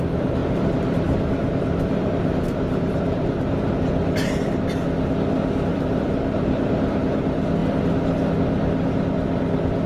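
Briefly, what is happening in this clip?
Volvo B9TL double-decker bus's six-cylinder diesel engine running steadily, heard from inside the passenger saloon, with a slight whine from the engine cooling fan.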